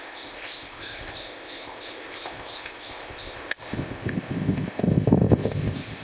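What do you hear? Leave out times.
Insects buzzing steadily in the forest.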